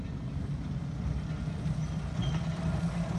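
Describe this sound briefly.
Heritage train passing close by and drawing away.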